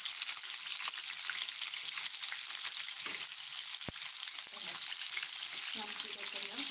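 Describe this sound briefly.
Coated chicken pieces deep-frying in sunflower oil in a pan, a steady sizzle, while a spatula and a fork stir and turn them.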